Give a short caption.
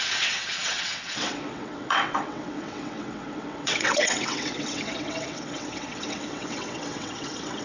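Kitchenware being handled: sharp clinks and knocks of dishes and a white enamel kettle being set down on an induction hob, scattered through the stretch over a steady low hum.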